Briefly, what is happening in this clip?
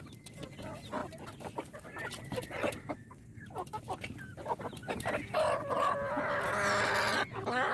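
A flock of Kadaknath chickens clucking and calling continuously.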